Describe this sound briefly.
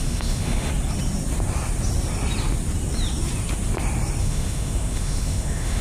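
Wild birds calling now and then with short high chirps, over a steady low rumble of open-air background noise.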